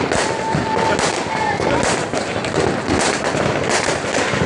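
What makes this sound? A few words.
fireworks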